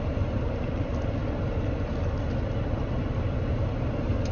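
Steady low rumble inside a parked car's cabin, with a few faint clicks near the end.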